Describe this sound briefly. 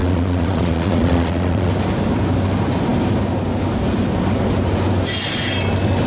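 Loaded freight cars of a long steel train rolling past: a steady rumble of steel wheels on the rails, broken by a few brief high-pitched wheel squeals.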